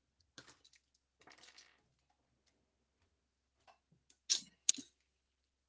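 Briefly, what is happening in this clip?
Small hand tools and parts being handled and set down on a workbench.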